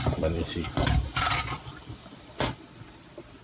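Three sharp knocks, a little over a second apart, among brief snatches of voice in a small room.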